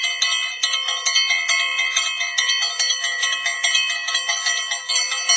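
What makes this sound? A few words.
bells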